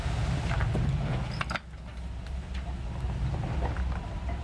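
Early Ford Bronco engine running at low revs as the truck crawls over rocks, a steady low rumble. A few sharp clicks and knocks come about one and a half seconds in, after which the sound drops a little quieter.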